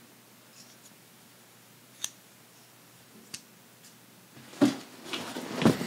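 Two faint sharp clicks from a small folding knife being handled, then the scraping and rustling of a cardboard shipping box being picked up, with two dull knocks a second apart.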